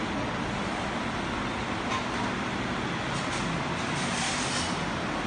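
Steady mechanical background roar, with a few light rattles of plates in a plastic dish rack being handled on a stainless steel counter about one and a half seconds in and again near the middle.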